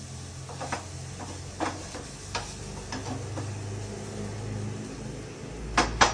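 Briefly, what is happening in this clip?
A spatula stirs and scrapes chopped onions in a small stainless steel pan, knocking against the metal many times, over a faint sizzle from onions cooking dry in the pan without oil.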